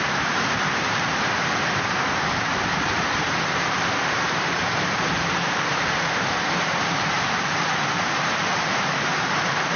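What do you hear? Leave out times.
Heavy rain pouring down steadily onto a flooded yard and a wet porch, a dense, even hiss.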